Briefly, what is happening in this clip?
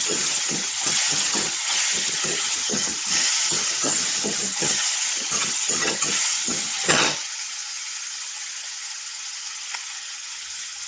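Potato, flat-bean and cabbage sabzi sizzling in a steel kadhai while a steel spatula scrapes and turns it, with frequent scraping strokes against the pan.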